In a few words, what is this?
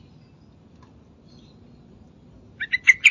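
bulbul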